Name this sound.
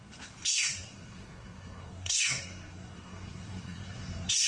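monkey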